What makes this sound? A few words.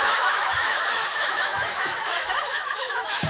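laughter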